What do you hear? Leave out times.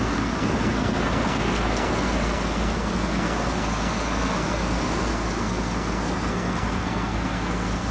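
Kubota MU5501 tractor's four-cylinder diesel running steadily under load, driving a wheat thresher through its PTO, with the thresher's drum and fan whirring as wheat is fed in.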